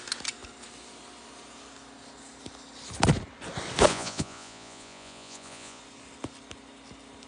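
Handling noise from the phone doing the recording: two loud knocks and rubs about three and four seconds in, then a few light clicks, over a steady low hum.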